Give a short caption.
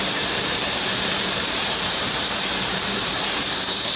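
Card-affixing machine running at production speed: a steady mechanical clatter of belts, rollers and feeders.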